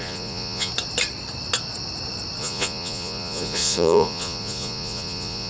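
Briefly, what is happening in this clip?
Scattered small metallic clicks as an Optimus Crux stove is screwed onto an LPG gas canister, over a steady high-pitched trill of crickets.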